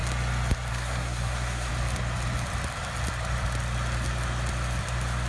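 Stick welding arc crackling and sizzling steadily as a bead is run around a steel spindle on a wagon axle, with a steady low hum underneath.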